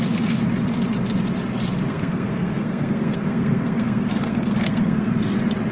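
Steady low drone of a car driving, heard from inside the cabin, with scattered faint clicks and crackles over it.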